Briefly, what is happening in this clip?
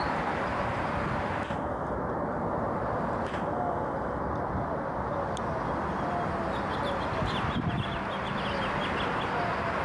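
House finch singing quick warbling phrases in three spells, over a steady hum of city traffic, with pigeons cooing low.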